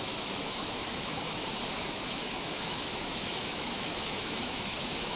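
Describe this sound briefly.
Steady wash of mountain stream water over rocks, with a steady high-pitched drone above it and a few faint short chirps.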